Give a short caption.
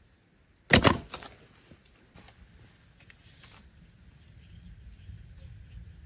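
Wooden sticks knocking together as a stake-fence trap is fitted by hand.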